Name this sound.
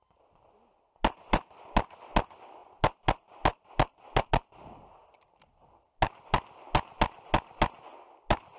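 pistol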